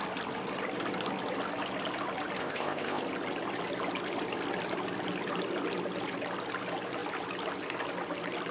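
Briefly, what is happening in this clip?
Shallow stream running over a bed of cobbles and rocks, a steady rushing trickle of water.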